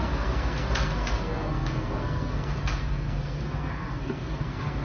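Indistinct background voices over a steady low rumble, with a few sharp clicks.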